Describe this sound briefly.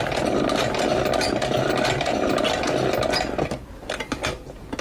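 Vulcan toy chain-stitch sewing machine running in short bursts of rapid mechanical chatter, with pauses broken by a few clicks between runs.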